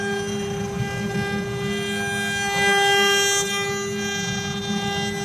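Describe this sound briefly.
HG-1325 wood CNC router's spindle whining steadily while its bit carves a wood cylinder turning on the rotary fourth axis.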